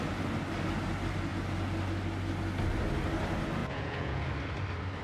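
Steady rumbling engine and water noise of tugboats pushing a large ship, with a couple of low steady tones under it. The high hiss drops away about four seconds in.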